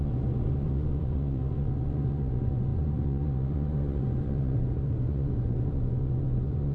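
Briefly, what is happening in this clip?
Light sport airplane's propeller engine running, heard from the cockpit.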